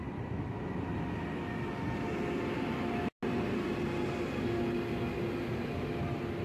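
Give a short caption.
Electric-locomotive-hauled VR intercity train pulling into the platform.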